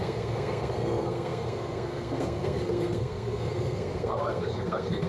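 Inside a JR East 185 series electric train carriage on the move: steady running noise of motors and wheels on the rails, with a single sharp knock at the very start.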